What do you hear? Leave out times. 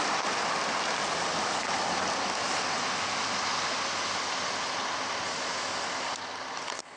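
Road traffic going by.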